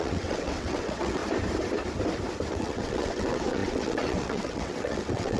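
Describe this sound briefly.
Steam-hauled train running along the line, heard from an open coach window: a steady rumble with the wheels clattering irregularly over the rail joints.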